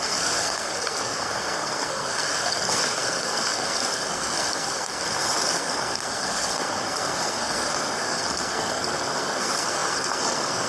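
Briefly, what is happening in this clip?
Steady rush of a mountain headwater stream tumbling over rocks and small cascades.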